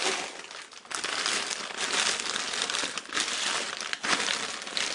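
Clear plastic bag crinkling loudly as it is grabbed and lifted, a continuous rustle with a few short lulls.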